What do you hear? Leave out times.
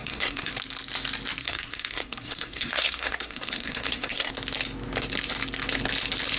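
Thin clear plastic packaging crinkling in the hands as it is worked open, a dense irregular run of small crackles.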